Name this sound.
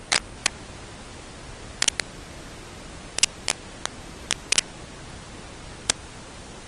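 clicks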